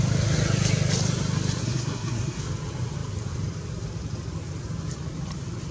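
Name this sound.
engine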